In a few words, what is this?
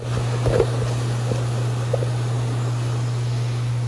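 water spray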